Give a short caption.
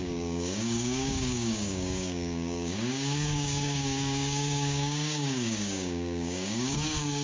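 Chainsaw running as it cuts wood, the engine revving up and dropping back over and over.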